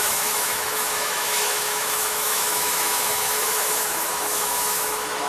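DABA 320-B automatic folding and slitting machine running, a steady high whirring noise with a faint steady hum underneath. It eases off slightly near the end.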